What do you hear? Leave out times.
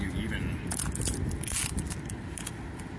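A paper sticker being scraped and torn off a metal utility box by hand.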